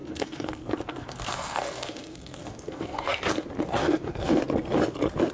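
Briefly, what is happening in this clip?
Close-miked eating: crunchy bites into fried corndogs with sugar-dusted and potato-cube coatings, with chewing between bites.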